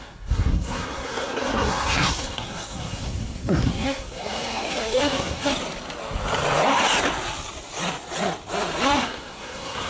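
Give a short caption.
Large electric RC truck driving across dry grass and sandy dirt.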